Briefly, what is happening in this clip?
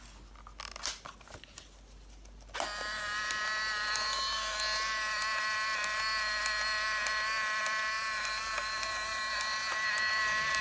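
Olympus Trip AF 60 compact film camera's built-in film-transport motor.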